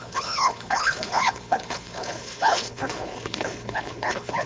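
Thirteen-day-old Boerboel puppies whimpering and squeaking, a rapid string of short high calls that rise and fall in pitch.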